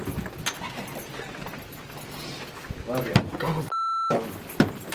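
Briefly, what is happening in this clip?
Handling noise of people walking with bags and luggage: scattered clicks and knocks.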